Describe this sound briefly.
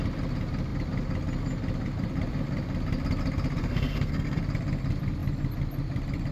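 Tractor diesel engines running.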